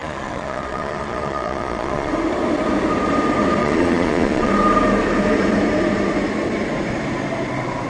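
Tatra tram set of three yellow cars passing on street track: a rolling rumble of wheels on rail with a steady humming tone from the drive. The noise swells to its loudest about halfway through and then fades, the hum dropping in pitch as the tram moves away.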